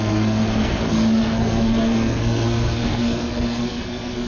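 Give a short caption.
FS class E655 electric locomotive hauling a freight train as it pulls away.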